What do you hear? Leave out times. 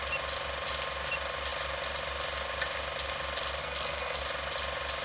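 Old film projector running.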